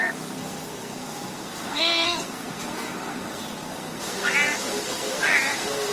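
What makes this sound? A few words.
cat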